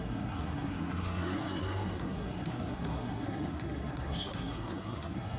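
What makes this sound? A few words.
traffic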